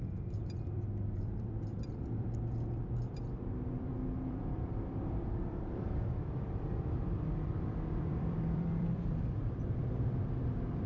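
A small 1100cc car's engine and exhaust heard from inside the cabin, pulling under load with a deep, menacing note whose pitch climbs in stretches as it accelerates.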